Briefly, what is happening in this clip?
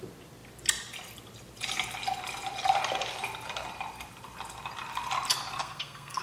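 Pink drink poured from a plastic pitcher into a glass jar.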